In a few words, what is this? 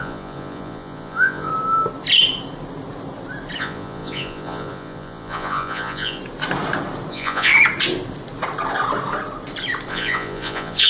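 budgerigar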